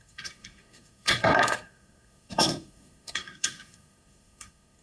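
Small metal clinks and knocks of a steel socket being tried on a nut and handled among a socket set: a handful of sharp taps, the loudest cluster about a second in.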